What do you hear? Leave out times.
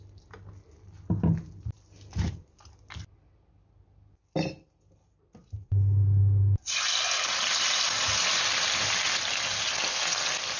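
Food sizzling in hot oil in a pan.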